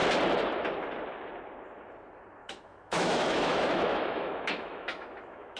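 A rifle shot about three seconds in, its report rolling away in a long echo that fades over the next few seconds, after the fading echo of a shot fired just before. A few faint sharp cracks sound in between.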